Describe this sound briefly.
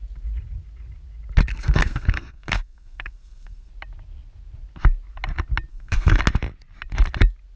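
Irregular footsteps scuffing and crunching on a rocky, gravelly trail, some in quick clusters, over a steady low wind rumble on the microphone.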